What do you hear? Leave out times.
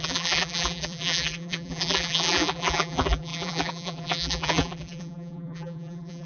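A wax-paper-style baseball card pack wrapper being torn open and crinkled by hand.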